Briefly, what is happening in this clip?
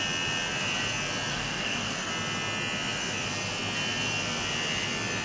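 Electric hair clippers running steadily as they are drawn over a scalp, shaving the hair off a head.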